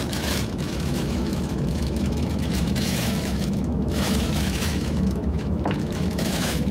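Clear plastic wrapping crinkling in several spells as it is handled and pulled off replica wands, with a single sharp click about five and a half seconds in.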